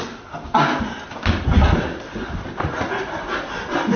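Players panting and scuffling through a mini-hoop basketball scramble, with scattered knocks and a few low thuds about one and a half to two seconds in.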